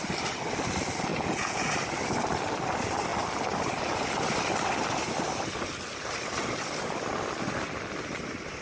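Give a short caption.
Steady rush of sea water and wind from a moving ship's bow, with wind buffeting the microphone and the noise swelling and easing.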